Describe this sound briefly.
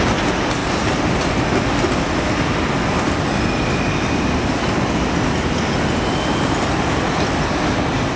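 Steady broad rumble of jet aircraft engines across an airport apron.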